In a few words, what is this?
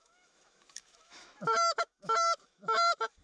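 goose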